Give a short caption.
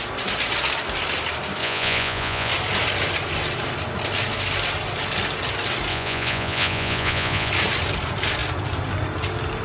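Aluminium foil crinkling and crackling in irregular handfuls as it is folded and wrapped around a whole fish.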